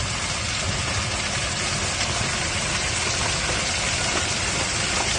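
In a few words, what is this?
hailstorm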